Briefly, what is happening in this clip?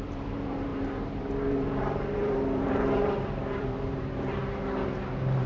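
Single-engine propeller floatplane at takeoff power, running across the water on its floats and lifting off.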